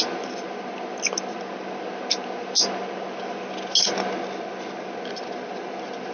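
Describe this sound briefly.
Small parts of an airsoft Glock slide and its blowback housing unit being handled and worked into place by hand: a dozen or so faint, irregular clicks and light taps.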